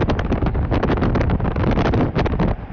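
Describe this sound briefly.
Gale-force wind buffeting the microphone on the deck of a bulk carrier in a storm sea, a heavy low rumble.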